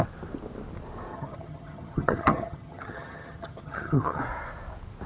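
A few knocks and clunks as a landing net holding a striped bass is swung over the side and set down in an aluminium fishing boat, with a sharp exhale near the end.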